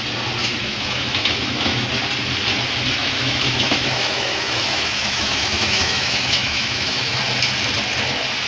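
Electric model train running on its track: a steady rolling rattle of wheels on the rails over a low motor hum, with faint scattered clicks.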